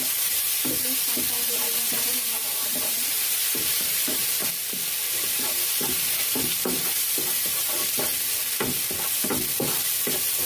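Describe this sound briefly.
Ground spice paste of chilli, shallot, garlic, candlenut and turmeric sizzling in hot oil in a non-stick frying pan as it is sautéed.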